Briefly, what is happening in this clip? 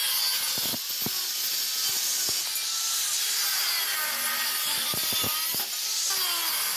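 Angle grinder cutting through steel square tube.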